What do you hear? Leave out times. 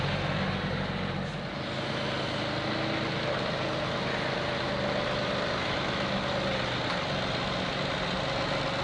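Compact farm tractor's engine running steadily.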